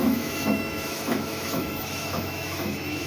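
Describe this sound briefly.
A3 UV flatbed printer running a print job.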